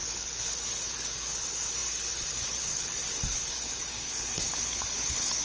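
Steady mechanical whirring hum of an outdoor air-conditioning unit running, with several short thumps and clicks in the second half as a vinyl inflatable dolphin is grabbed and knocked about.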